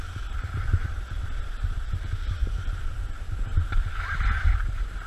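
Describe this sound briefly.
Wind buffeting the microphone of a camera carried by a skier on a downhill run, with the skis scraping over groomed snow.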